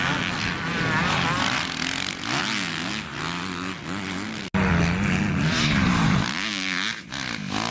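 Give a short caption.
Motocross dirt bikes racing round a dirt track, their engines repeatedly revving up and falling away as the riders accelerate and back off.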